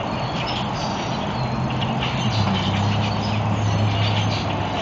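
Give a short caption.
Outdoor background noise with faint bird chirps.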